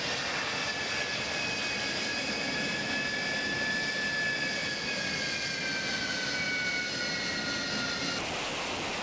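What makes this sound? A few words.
jet engine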